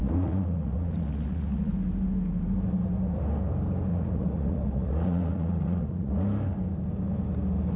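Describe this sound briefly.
Jet ski engine running steadily under way, with water and wind rushing past.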